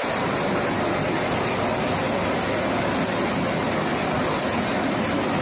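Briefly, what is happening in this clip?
Four-fan paddy thresher running steadily under load: a loud, even rush of its fan and threshing drum, with chopped straw blasting out of the outlet.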